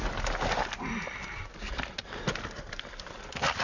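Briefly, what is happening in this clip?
Scraping and rustling of a person's body, gloves and camera gear against rock and loose gravel while squeezing feet-first into a narrow mine opening, with scattered clicks and knocks of shifting stones.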